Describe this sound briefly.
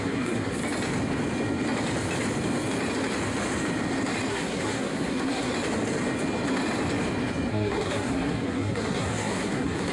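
A loaded double-stack intermodal freight train's well cars rolling past, steel wheels clattering over the rail joints in a steady clickety-clack, with faint high squeals from the wheels.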